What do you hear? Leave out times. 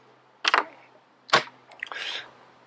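Handling noise as a sheet of paper is moved across a table: a handful of sharp knocks and clicks.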